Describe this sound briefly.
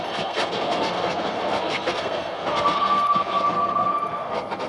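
Oigawa Railway Ikawa Line passenger coach Kuha 604 running along the mountain track, its wheels rumbling and rattling, with a high wheel squeal that comes and goes in short stretches many times over, typical of flanges grinding on tight curves.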